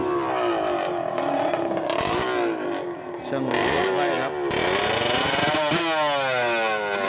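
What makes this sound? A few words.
motorcycle engine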